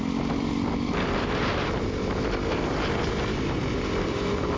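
Motorcycle running at riding speed, its engine hum half buried under loud, steady wind rush on the microphone. The engine note changes about a second in.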